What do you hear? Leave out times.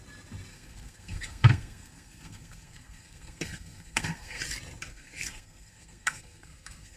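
Steel ladle stirring sambar in a stainless steel pressure-cooker pot, clinking and knocking irregularly against the pot's sides.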